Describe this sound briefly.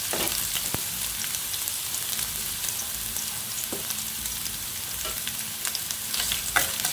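Sliced shallots and garlic sizzling in hot oil in a metal wok while being stirred with wooden chopsticks.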